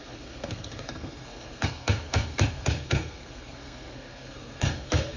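Sharp knocks and taps of kitchen utensils or containers at the stove: a quick run of about six, roughly four a second, then two more and a last one near the end.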